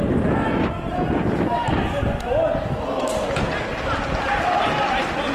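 Outdoor football match sound: wind rumbling on the microphone, with shouts from players and spectators and a couple of sharp knocks, at about one second and three seconds in.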